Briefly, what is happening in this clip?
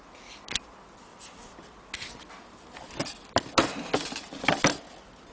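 Scattered sharp clicks and knocks of an antique Singer sewing machine head being handled and tipped over on a table.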